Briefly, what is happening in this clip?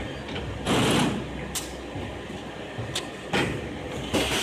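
Fully automatic 4-cavity PET bottle blow moulding machine running through its cycles.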